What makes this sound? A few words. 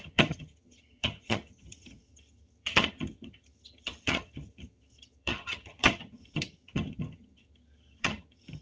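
plastic cups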